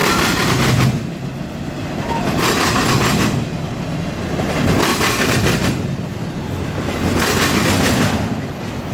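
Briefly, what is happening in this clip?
A CSX intermodal freight train at a grade crossing: the locomotive horn sounds three blasts, a long one, a shorter one and another long one.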